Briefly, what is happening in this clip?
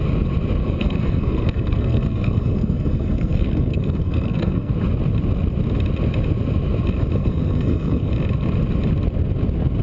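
Rush of wind over a hang glider's wing-mounted camera microphone in flight: a loud, steady low rumble with no breaks.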